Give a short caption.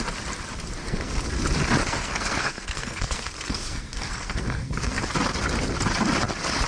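Mountain bike riding fast down a muddy enduro trail, heard on a mounted action camera: steady wind rush on the microphone and tyre noise, with frequent knocks and rattles as the bike hits bumps.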